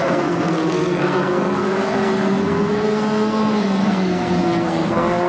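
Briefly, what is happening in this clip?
Vintage speedway sprint car engines running on a dirt oval. The drone is steady, and its pitch rises and falls gently as the cars circle.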